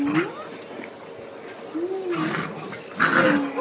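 A dog making short, low whines three times, each rising and falling in pitch, among a group of excited dogs greeting a person.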